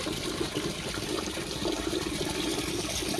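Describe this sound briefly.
Small waterfall.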